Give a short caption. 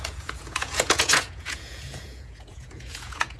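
Cardstock die-cut embellishments rustling and clicking as they are sorted by hand and one is set down.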